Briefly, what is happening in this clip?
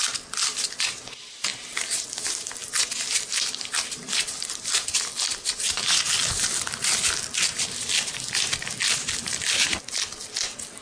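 Gloved fingers pressing and patting soft cookie dough flat in a baking dish: a quick, irregular run of sharp little crackles and sticky squishes.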